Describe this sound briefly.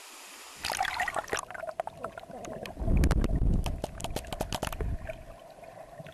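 Waterfall water pouring and splashing onto a waterproof camera's housing, with a steady rush and many sharp spattering knocks.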